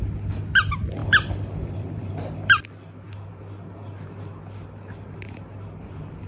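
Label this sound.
puppy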